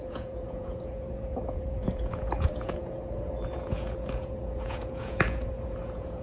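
A plastic convenience-store food container handled in the hand: a few sharp clicks and crackles, the loudest near the end, over a steady faint hum.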